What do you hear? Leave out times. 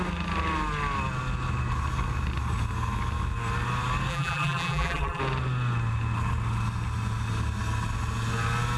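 IAME X30 125cc two-stroke kart engine running at race pace. Its pitch drops as the kart slows for corners and climbs again under acceleration, several times over.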